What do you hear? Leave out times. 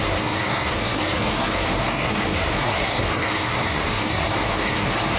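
Muddy floodwater rushing down a street.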